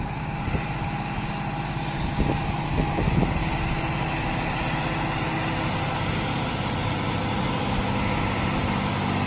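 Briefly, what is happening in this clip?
John Deere 5210 tractor's 50 hp diesel engine running steadily under load while pulling a disc harrow through dry soil.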